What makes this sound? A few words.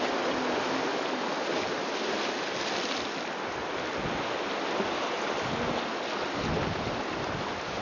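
ocean surf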